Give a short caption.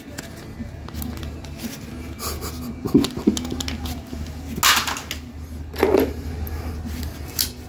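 Metal hand tools clinking and knocking together as they are handled and rummaged through in a packed tool bag.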